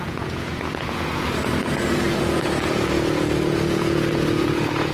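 Hum of a motor vehicle's engine in the distance, swelling from about two seconds in and easing slightly near the end. A few sharp clicks and taps come in the first two seconds.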